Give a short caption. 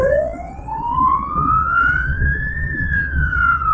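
Ambulance siren in wail mode, heard from inside the vehicle.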